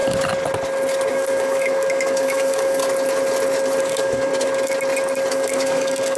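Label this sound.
whine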